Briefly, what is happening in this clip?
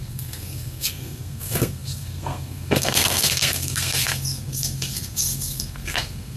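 Comic books being handled in their packaging.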